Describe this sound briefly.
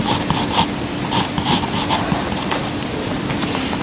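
Pencil scratching on paper in many short, quick strokes, with a few sharper taps along the way and a faint steady hum underneath.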